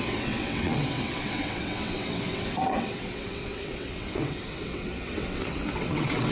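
Roborock S6 robot vacuum running steadily on carpet, with one short, sharp sound about three seconds in and a few quick clicks near the end.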